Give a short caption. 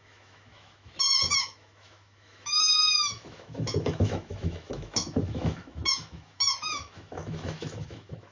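Squeaky toy on a flirt pole squeaking in short, high squeaks, over a dozen times at irregular intervals, as a puppy grabs and bites it. Scuffling and soft thuds on carpet come between the squeaks.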